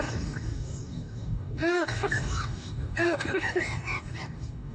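A few short, high-pitched vocal sounds that rise and fall in pitch, in bursts near the start, about two seconds in, and in a quick run of three or four about three seconds in, over a steady low background hum.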